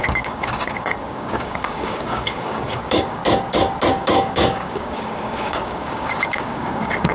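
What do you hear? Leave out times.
A hammer taps a chisel against a seized screw on the intake flange of a Yamaha XJ900S Diversion engine to work it loose.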